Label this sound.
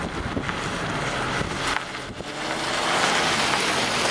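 wind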